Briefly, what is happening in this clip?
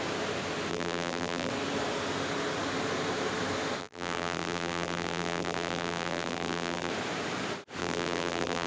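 Steady rushing hiss of water pouring down a tall indoor waterfall, a multi-storey curtain of falling water streams.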